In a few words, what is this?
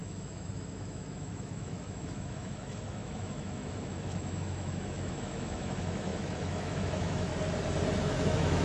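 engine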